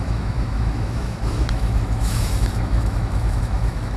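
Wind rumbling on the microphone, with a light click at the start and another about one and a half seconds in: a putter striking a golf ball.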